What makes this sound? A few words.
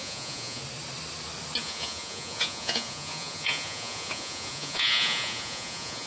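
rivet nut tool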